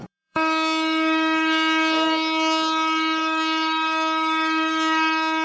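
Ship's horn sounding one long, loud, steady blast. It starts abruptly about half a second in, as a departing tall ship signals.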